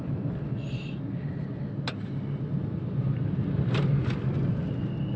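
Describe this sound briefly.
Steady low hum of an automatic Toyota's engine and tyres heard from inside the cabin while driving, with indistinct voices now and then.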